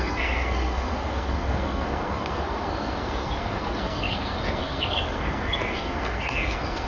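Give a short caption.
Woodland ambience: small birds chirping and singing, with light rustling of leaves and undergrowth.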